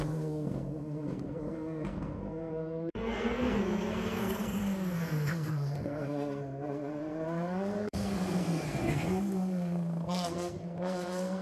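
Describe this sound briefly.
Rally car engines revving hard on a street stage, the pitch climbing and dropping again and again with gear changes and lifts off the throttle. The sound comes in several short takes that break off abruptly, one after another.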